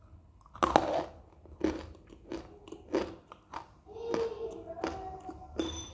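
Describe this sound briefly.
Crunching bites and chewing of a dry, chalky mineral lump, close to the microphone.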